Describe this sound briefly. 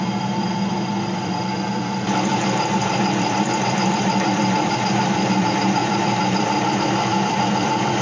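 Metal-cutting lathe running under power feed with a steady motor and gear whine while the tool takes a roughing cut on a white plastic cylinder, throwing off curled chips.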